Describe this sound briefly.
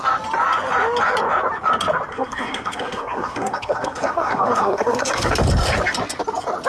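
A flock of chickens clucking while they peck at azolla in a metal rack feeder.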